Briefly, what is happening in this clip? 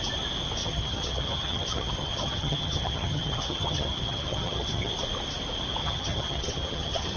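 Insects calling.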